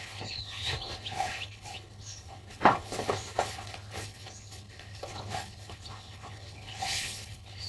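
Newly hatched chick peeping, a few short, high chirps, among rustling of a fleece cloth as it is handled, with a sharp knock about two and a half seconds in and louder rustling near the end.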